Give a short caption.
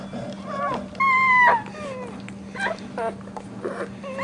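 Newborn pit bull puppy squealing while rooting for a teat.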